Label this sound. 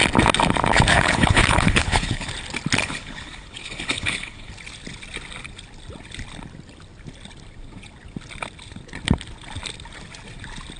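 water splashing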